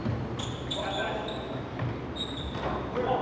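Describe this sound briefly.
Basketball game on a hardwood gym court: the ball bouncing, sneakers squeaking in short high chirps, and players' voices calling out.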